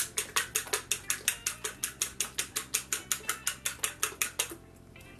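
A fork beating eggs in a small bowl, clicking quickly and evenly against the bowl's side at about six strokes a second, and stopping about four and a half seconds in.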